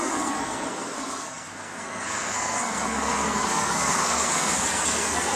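Street traffic noise, dipping briefly just before the middle and then rising again.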